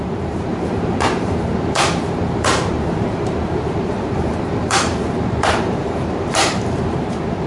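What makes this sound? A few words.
playing cards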